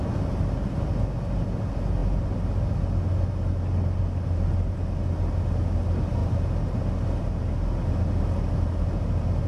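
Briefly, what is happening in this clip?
Steady in-cab drone of a semi truck cruising at highway speed: engine hum with tyre and road noise, heard inside the cab.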